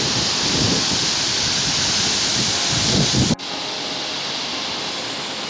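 Loud, steady roar of Laton Waterfall, about 105 m high, crashing into its rocky plunge pool, with wind buffeting the microphone. About three and a half seconds in it cuts abruptly to a quieter, steadier rush of the falls heard from farther off.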